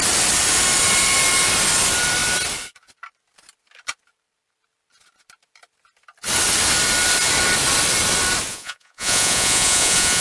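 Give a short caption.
Jigsaw cutting plywood, a loud rasping cut in three long stretches.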